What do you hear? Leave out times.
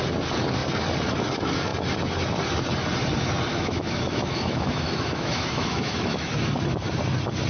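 Steady noise of a motorcycle ride: the engine running at an even speed with wind rushing over the microphone.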